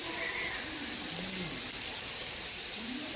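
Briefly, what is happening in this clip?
A steady high hiss with faint, distant human voices and a couple of small clicks.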